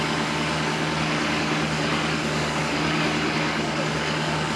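Tow truck engine running steadily at a constant low hum while the wrecked pickup is winched up the bank.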